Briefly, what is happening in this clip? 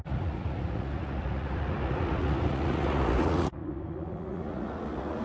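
BMW M440i convertible's turbocharged inline-six driving by under acceleration.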